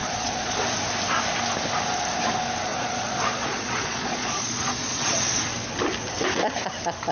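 Garden-hose ground sprinkler spraying water in a steady hiss, which grows louder about halfway through as its water is turned up. Near the end, a quick run of short, sharp yips from the German Shepherds playing in the spray.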